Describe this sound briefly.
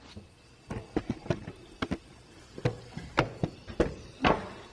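Pressurised fuel leaking from a loose line fitting on a 2002 Subaru WRX's fuel rail.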